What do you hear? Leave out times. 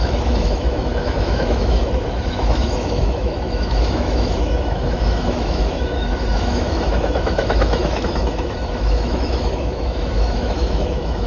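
A train rolling past: a loud, steady rumble of wheels on rail with regular clicking.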